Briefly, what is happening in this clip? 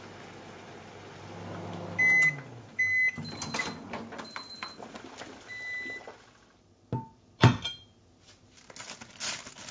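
Panasonic microwave oven finishing its run.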